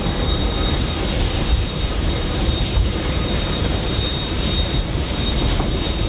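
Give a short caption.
Passenger train carriages rolling along the track: a steady rumble with a constant high-pitched squeal and scattered clicks from the wheels and rails.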